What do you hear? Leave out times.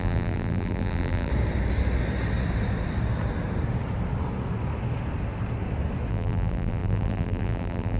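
Steady low rumble and hiss of wind on the microphone, with no distinct events.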